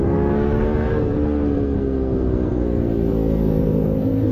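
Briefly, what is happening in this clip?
Aprilia Tuono 660 Factory's parallel-twin engine heard onboard at track pace. It climbs in pitch through the gears, drops sharply at each upshift and slides down under braking several times, over steady wind rush.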